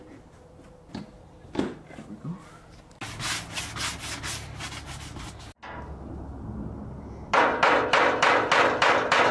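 Sandpaper rubbing back and forth over dried Bondo body filler on a car fender: two runs of quick, even strokes, about four a second, the second run louder, starting about seven and a half seconds in.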